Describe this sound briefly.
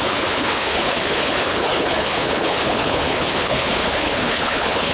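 A long freight train's cars rolling past close by: a loud, steady rumble and rattle of steel wheels on the rails that keeps on without a break as car after car goes by.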